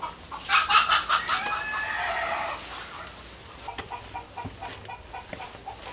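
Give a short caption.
Chickens clucking.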